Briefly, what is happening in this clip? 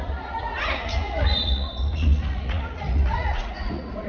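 Basketball bouncing on a hardwood gym floor during play, repeated thuds echoing in a large hall, with indistinct players' and spectators' voices.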